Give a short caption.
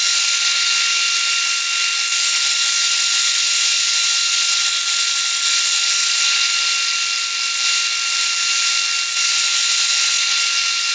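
Benchtop spindle sander running with a steady motor whine, while a wooden handle scale, likely Bocote, is pressed against the spinning sanding drum. The contact gives a continuous rasping hiss that swells and eases slightly as the piece is worked.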